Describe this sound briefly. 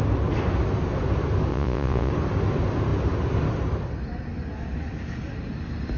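Airport terminal ambience: a steady low rumble with a murmur of voices.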